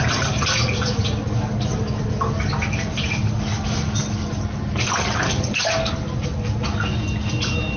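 Water splashing and sloshing in a large aluminium basin as a baby monkey is washed by hand in soapy water, with louder splashes near the start and again about four and a half to five and a half seconds in.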